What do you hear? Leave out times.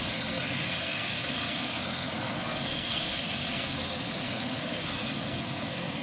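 Airbus Helicopters AS355F2 Ecureuil 2 (twin Allison C20F turboshafts) running on the ground with its main rotor turning, a steady loud engine and rotor noise with a thin high-pitched turbine whine on top.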